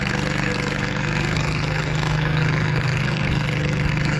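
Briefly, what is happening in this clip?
Small garden tractor's engine running steadily while it pushes snow with a front plow blade.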